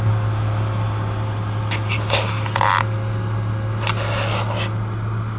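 Steady low hum inside a parked car with its engine running, with a few brief faint clicks and rustles in the cabin.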